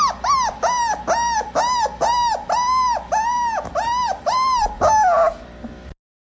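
A dog giving a rapid series of short, hooting howl-like calls, each rising and falling in pitch, about two a second, ending in one longer call that falls in pitch.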